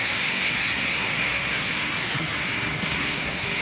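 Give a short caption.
City street traffic: cars passing on a wet road, with tyre hiss and engine noise.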